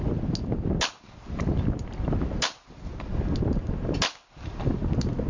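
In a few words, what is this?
handgun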